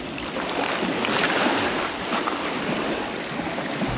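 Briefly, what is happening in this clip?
Small waves washing up and draining back over a shingle beach.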